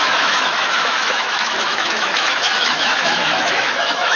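Live studio audience laughing and applauding: a steady crowd noise that starts suddenly just before and holds without a break.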